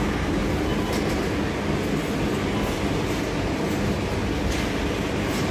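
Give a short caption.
Steady rumbling background noise of a large warehouse store, with faint scattered clicks and rattles.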